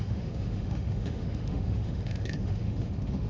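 Steady low rumble of a vehicle's engine and tyres on a wet highway, heard from inside the cab while driving in rain, with a brief higher-pitched sound about two and a half seconds in.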